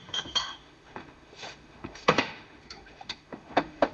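Glassware and dishes clinking and knocking behind a soda fountain counter: three quick ringing clinks at the start, then scattered clatter, loudest about two seconds in.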